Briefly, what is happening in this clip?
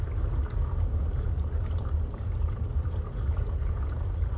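Steady water sound with a low rumble, as heard underwater, unchanging throughout.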